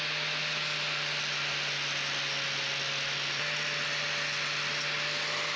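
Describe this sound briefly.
Angle grinder starting up and grinding a steel hydraulic flange adapter to cut clearance so it will fit, the disc grinding the metal steadily.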